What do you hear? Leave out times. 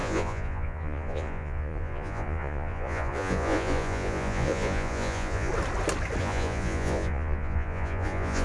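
Steady outdoor noise of river water washing against jetty rocks, with a low rumble underneath and no distinct events.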